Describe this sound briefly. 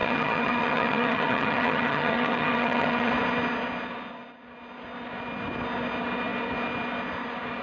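Homemade turbojet built from a turbocharger running on its first run-up: a steady roar with a high turbine whine and several other steady tones.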